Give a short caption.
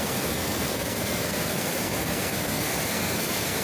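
Waterfall crashing into a churning pool of whitewater: a steady rush of falling water that does not change.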